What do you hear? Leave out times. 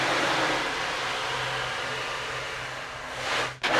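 Remo Ocean Drum with Comfort Sound Technology tilted slowly back and forth, the beads inside rolling across the head in a soft, wave-like hiss. The sound swells and fades several times.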